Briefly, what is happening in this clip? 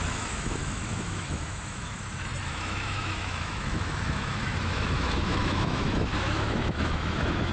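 Motorcycle riding along a city street: the engine running steadily under wind and road noise.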